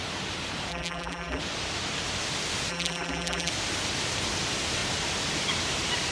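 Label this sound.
ambient noise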